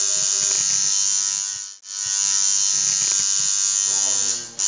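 Tattoo machine buzzing steadily and faintly. It cuts out briefly about two seconds in and again near the end.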